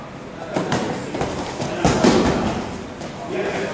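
Bodies, knees and wrestling shoes knocking and scuffing on a grappling mat during a sit-out turtle escape. The thuds come irregularly, loudest about two seconds in as the bottom man turns over on top.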